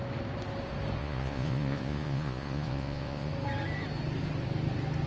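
Urban outdoor background noise: a steady low rumble, like nearby traffic, with a faint steady hum.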